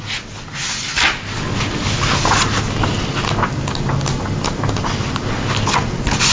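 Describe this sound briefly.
Library room tone.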